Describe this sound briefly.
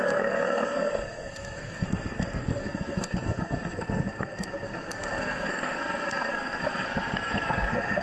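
A motorboat engine running steadily, with a rushing noise over it that rises and falls in waves.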